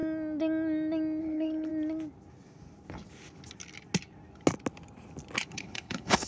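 A person humming one steady, level note for about two seconds, with a brief break just after it starts. Then come scattered light clicks and taps of wooden toy pieces being handled.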